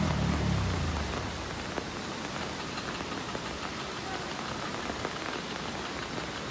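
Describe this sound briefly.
Steady rushing of floodwater and rain.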